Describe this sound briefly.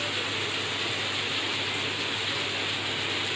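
Onions, beans and tomato frying in hot oil in a kadai: a steady crackling sizzle over a low hum.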